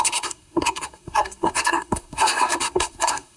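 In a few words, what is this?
marker pen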